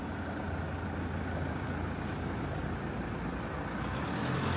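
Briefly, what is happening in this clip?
City street traffic: cars, trucks and buses passing.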